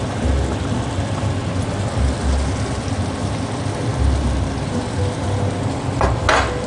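Ground beef sizzling steadily as it browns in a hot oiled frying pan, stirred and scraped with a wooden spatula. Two sharp knocks close together about six seconds in.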